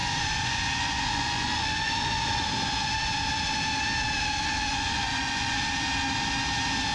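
GEPRC CineLog35 cinewhoop drone's brushless motors and ducted propellers whining steadily in flight, heard from the camera on board: one high tone with its overtones, wavering slightly in pitch, over a low rush of propeller wash and wind.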